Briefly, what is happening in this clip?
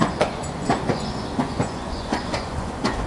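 Skateboard rolling on pavement: a steady low rumble from the wheels with irregularly spaced sharp clacks.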